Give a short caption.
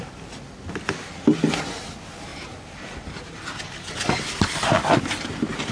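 A new pleated cabin air filter is worked by hand into its plastic housing. There is irregular rustling and scraping of the paper pleats against plastic, broken by many sharp clicks and knocks.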